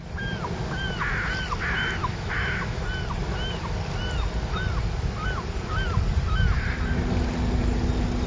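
Birds calling over the shore: a steady series of clear, arched calls about every half second, mixed with a few harsh, raspy calls. A low rumble runs underneath, and a steady low hum starts near the end.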